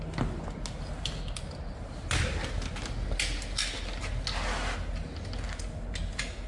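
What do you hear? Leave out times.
Scattered clicks and knocks from a solar panel being handled, its frame and cable connectors knocking and clicking.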